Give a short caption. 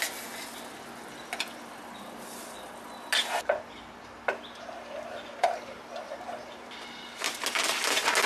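Food sizzling in a frying pan.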